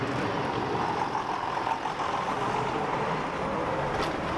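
John Deere tractor's diesel engine running as the tractor drives slowly past close by: a steady engine drone with a whine that rises and then falls in pitch as it goes by.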